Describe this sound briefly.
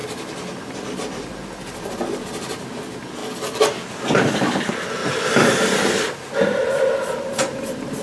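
Paintbrush brushing and dabbing oil paint onto a painting panel in quiet scratchy strokes.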